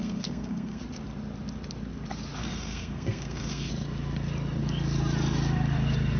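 A steady, low motor hum that grows louder over the second half, with a few faint clicks from hands crumbling fresh cow dung over soil.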